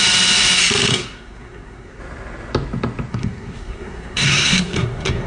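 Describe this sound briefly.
DeWalt cordless drill driving screws into a steering wheel assembly.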